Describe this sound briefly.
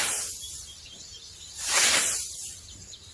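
Scythe with an 85 cm Falci 100 blade cutting through tall grass.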